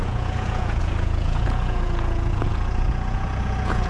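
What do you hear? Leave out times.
Kubota farm tractor's diesel engine running steadily.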